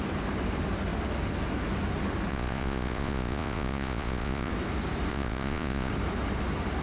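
Steady low rumble on the open deck of a ferry under way: the hum of the ship's engines and machinery under wind buffeting the microphone.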